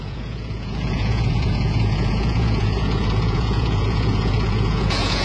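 Combine harvester running steadily in wheat, a heavy engine drone that grows louder about half a second in. About four and a half seconds in it changes abruptly to a brighter, hissier sound as the grain unloading auger pours grain.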